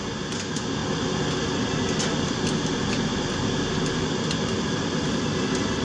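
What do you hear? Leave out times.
Mug and utensils handled while a drink is made.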